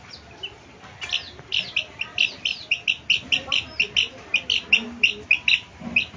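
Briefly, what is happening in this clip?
Young chickens peeping.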